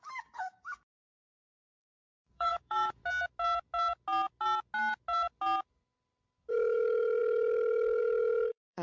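Telephone keypad dialing tones: about eleven quick beeps, each a two-note chord, followed by a steady phone line tone held for about two seconds. It opens with the end of a run of quick high yips that stops about a second in, and a short falling cry comes near the end.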